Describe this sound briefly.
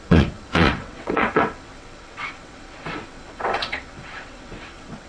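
Claw hammer striking 2-inch finishing nails through a beaver hide into a plywood boarding board.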